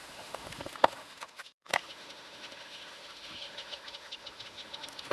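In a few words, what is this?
ambience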